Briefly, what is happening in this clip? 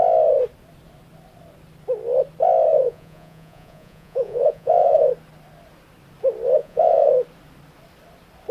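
Spotted dove (tekukur) cooing.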